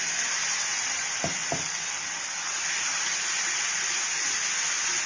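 Wet ground ginger-garlic-green chilli-onion masala paste frying in hot oil in a metal kadhai, a loud steady sizzle. Two quick knocks of the spatula against the pan come about one and a half seconds in.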